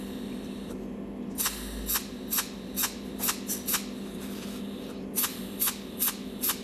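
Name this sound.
welding machine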